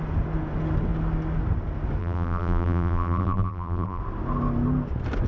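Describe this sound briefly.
Honda S2000's 2.0-litre four-cylinder engine, heard from inside the open cockpit, being driven hard around an autocross course: revs rising and falling through the gears.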